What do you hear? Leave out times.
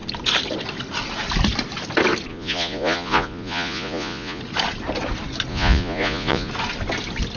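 Water sloshing and trickling in a boat's fish hold, with irregular sharp splashes as a cut-off plastic jug scoops water and live fish flap in the shallow water.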